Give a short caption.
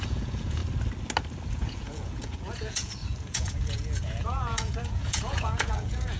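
Strong sea wind buffeting the microphone.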